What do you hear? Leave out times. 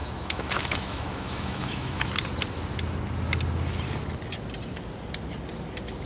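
Wire-mesh live-catch mouse trap being handled: scattered light metallic clicks and rattles.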